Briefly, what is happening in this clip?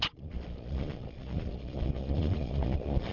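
A horse's hooves beating on a leaf-covered dirt trail at a fast gait, over a steady rumble of movement, with a few sharp knocks.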